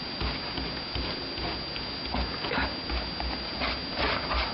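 Spatula pressing and scraping sticky marshmallow-coated Rice Krispies across a metal cake pan: faint, with a few short scraping strokes from about halfway through.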